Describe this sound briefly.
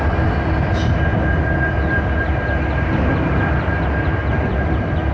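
Distant diesel locomotives idling.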